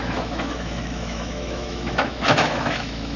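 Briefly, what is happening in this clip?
Hitachi tracked excavator's diesel engine running steadily as its bucket shifts felled logs.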